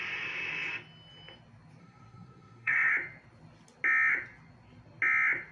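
Emergency Alert System end-of-message tones: three short, loud, buzzy data bursts, evenly spaced about 1.2 s apart, marking the end of the alert. Before them a steady hiss cuts off about a second in.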